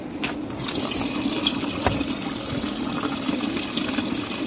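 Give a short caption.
Fujidenzo top-load automatic washing machine filling.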